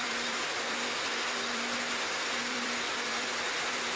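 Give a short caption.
Steady machine drone of a bottle labelling line running, an even hiss with a constant low hum tone.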